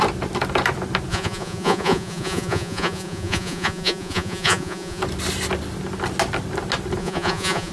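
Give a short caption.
Scattered light clicks and taps, irregular and of varying strength, from small parts being handled while fitting retractable landing gear into a foam RC jet, over a faint steady hum.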